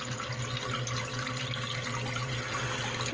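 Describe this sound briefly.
Steady hiss of a bathroom tap running.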